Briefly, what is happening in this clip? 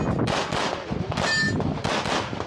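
9mm CZ Shadow 2 pistol fired in fast strings of shots, with short breaks between strings.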